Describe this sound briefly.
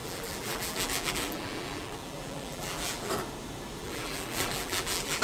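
Chef's knife sawing through grilled flank steak on a cutting board, slicing it into strips.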